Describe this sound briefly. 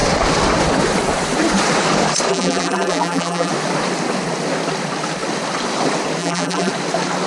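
Sea waves washing with steady wind noise.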